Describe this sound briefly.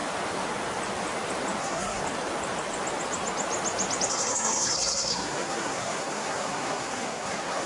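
Steady rushing of a flowing river.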